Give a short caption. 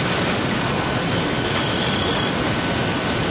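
Rainforest insect chorus: a steady, high-pitched cricket-like trill, with faint short calls recurring now and then.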